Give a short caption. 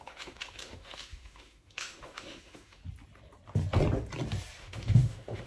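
Raccoon eating and drinking.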